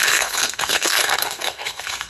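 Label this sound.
booster pack wrapper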